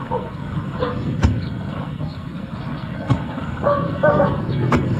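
Long-handled garden tool chopping into grass and soil in regular strokes, a sharp thud about every second and a half to two seconds, three times. A dog barks a few times in the distance between strokes.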